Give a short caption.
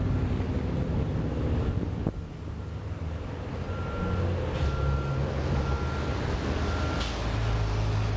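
Low wind rumble on the microphone mixed with the running of a train moving away down the line.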